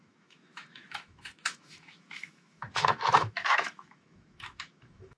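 Irregular light clicks and taps of small plastic RC parts and screws being handled, with a short run of heavier knocks about three seconds in. The sound cuts off abruptly a little after five seconds.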